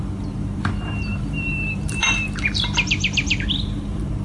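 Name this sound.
bird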